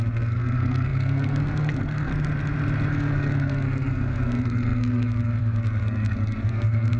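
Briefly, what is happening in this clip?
Kawasaki Ninja motorcycle engine running under way.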